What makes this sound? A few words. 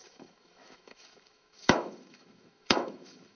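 shotgun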